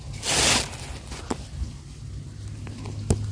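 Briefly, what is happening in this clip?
Scattered small clicks, scuffs and rustles close to the microphone.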